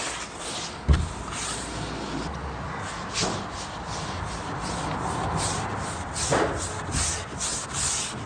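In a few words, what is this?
paintbrush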